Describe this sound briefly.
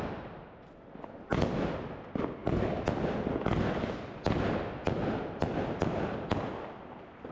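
Fireworks and firecrackers going off all around in dense, overlapping volleys.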